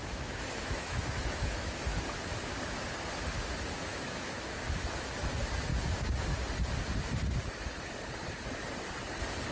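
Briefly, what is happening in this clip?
Wind buffeting the microphone in uneven low gusts over a steady, even rushing hiss.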